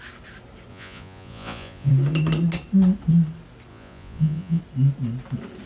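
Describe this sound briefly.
A man humming a tune to himself in short low phrases.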